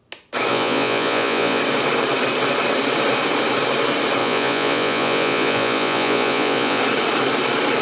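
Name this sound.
coffee grinder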